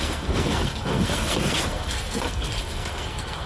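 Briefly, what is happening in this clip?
Cardboard boxes being handled and carried: rustling and scraping, with a few knocks as they bump.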